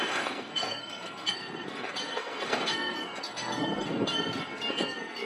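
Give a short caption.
EMD GP9 diesel locomotive approaching slowly with a train of freight cars, its bell ringing steadily over the rumble of the engine and wheels.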